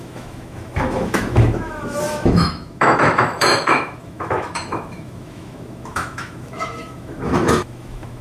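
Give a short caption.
Kitchen dishes and utensils clinking and clattering.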